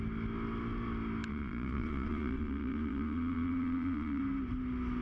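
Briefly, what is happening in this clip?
Aprilia RSV4's V4 engine running hard, heard on board over steady wind rush.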